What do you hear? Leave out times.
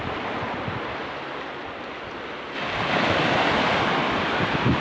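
Small sea waves breaking and washing up a sandy beach.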